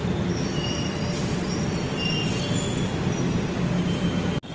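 Manila LRT Line 1 third-generation (3G) light rail trainset running past on the track. Its wheels make a steady rumble on the rails, with several short, high-pitched squeals. The sound breaks off abruptly near the end.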